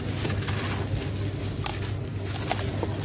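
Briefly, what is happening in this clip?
Dry sand-cement chunks crushed in the hands, crunching and crackling, with gritty crumbs pouring and pattering into a plastic tub. Scattered sharp crunches sit over a steady low hum.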